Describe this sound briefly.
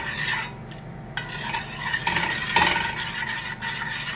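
Metal spoon stirring a thick oat-and-flour porridge in a stainless steel pot, scraping around the bottom.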